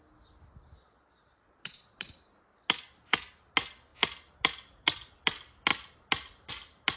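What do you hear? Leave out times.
Hammer striking the top of a metal rotisserie ground stake, driving it into the ground.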